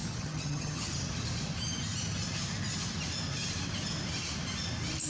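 Birds chirping faintly over a steady low rumble, with one sharp, high-pitched squeak near the end that is the loudest sound.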